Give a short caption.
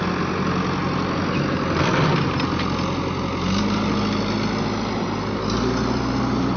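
JCB 3DX backhoe loader's diesel engine running while it works, its engine note stepping up and down in pitch several times as the revs change.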